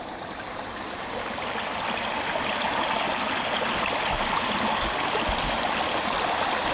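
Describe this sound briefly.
Small forest creek running and babbling over a shallow bed.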